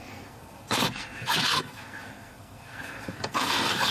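Louvered overhead cabinet doors in a camper van being handled: a sharp knock about a second in, a short rushing noise just after, and a few clicks and rubbing sounds near the end.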